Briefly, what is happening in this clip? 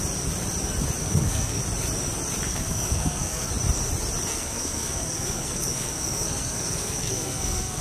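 Steady high-pitched drone of insects in grassland.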